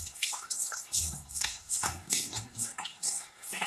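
Water from a sensor-activated tap running over a hand and splashing into a ceramic basin. The flow breaks up into uneven splashes as the hand moves under it.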